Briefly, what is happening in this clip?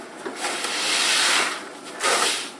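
Hay bedding and chicken droppings being scraped and pushed across a chicken coop floor with a long-handled tool, a rustling, scraping noise.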